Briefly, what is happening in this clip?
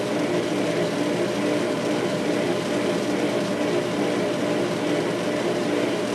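Laser engraver running as it etches.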